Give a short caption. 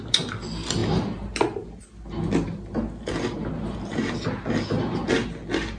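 Close-miked eating of dry rusk crumbs (Turkish galeta) picked by hand from a plastic tub: irregular sharp crunching and crackling.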